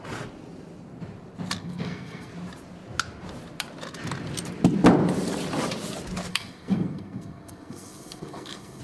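Handling noises of a plastic plumbing stub-out box and blue PEX water pipe: scattered clicks and knocks as the box is fitted onto the pipe, with a louder rustling clatter about halfway through as the pipe is moved.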